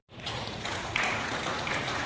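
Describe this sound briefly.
A crowd applauding: a long, steady run of many hands clapping over a low hum.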